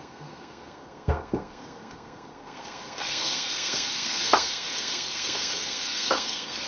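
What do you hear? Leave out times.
Folded paper towel wiping oil over a nonstick frying pan.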